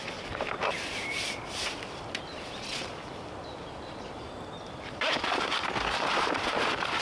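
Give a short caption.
Scattered sharp clicks and crackles of hands handling materials.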